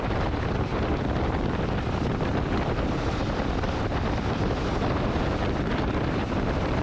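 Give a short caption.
Steady wind rush over the microphone while riding a Yamaha Tracer 7 motorcycle, with its parallel-twin engine and road noise running underneath.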